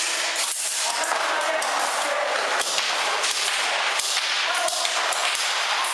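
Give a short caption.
Airsoft guns firing: irregular sharp snapping shots, many in quick succession, with voices calling out at times.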